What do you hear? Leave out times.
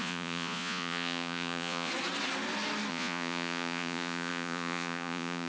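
Several dirt-track race car engines running hard around an oval, a loud, steady din that wavers as the cars go round, with voices in the crowd.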